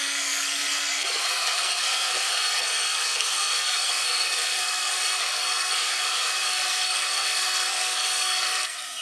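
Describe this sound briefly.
Electric hand mixer with twin wire beaters whipping cream in a glass bowl.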